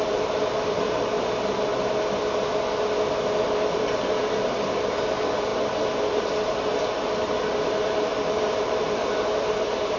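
A steady machine hum: two steady tones over a low rumble, unchanging throughout.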